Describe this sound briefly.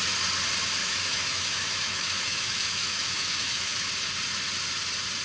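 A Kubota ARN460 rice combine harvester runs steadily while cutting rice, a dense engine-and-machinery noise with a low hum.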